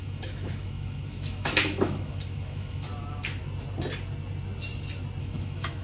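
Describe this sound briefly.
Snooker balls clicking.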